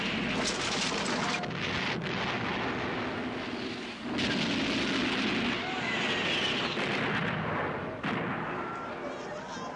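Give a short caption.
Film battle sound: repeated explosions and gunfire, with people screaming and shouting as they flee.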